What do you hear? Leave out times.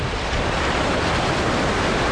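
Surf washing over shoreline rocks, with wind buffeting the microphone.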